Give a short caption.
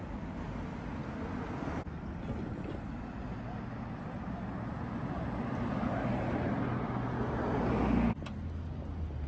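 Cars driving past in city traffic, engines and tyre noise.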